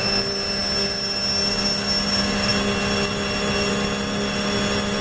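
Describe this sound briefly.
Porsche GT3 R race car's flat-six engine heard from inside the cockpit under full throttle.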